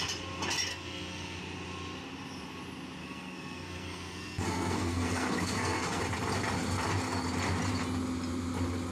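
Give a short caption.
Komatsu PC210 LC excavator's hydraulic rock breaker hammering rapidly on stone over the steady drone of its diesel engine.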